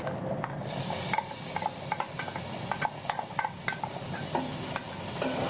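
Chopped onions hit hot oil in a stainless saucepan and start sizzling suddenly about half a second in, with the clicks and scrapes of a wooden spoon pushing them out of a glass jar and stirring them in the pan.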